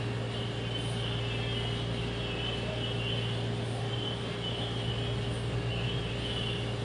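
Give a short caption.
Steady low mechanical hum of room noise.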